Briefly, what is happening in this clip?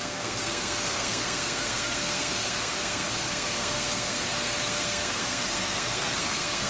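Steady rushing noise of running flour mill machinery, fans and blowers with their motors.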